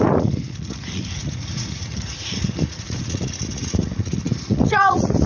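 Wind rumbling irregularly on a handheld phone's microphone while riding a bicycle, with a boy's voice breaking in near the end.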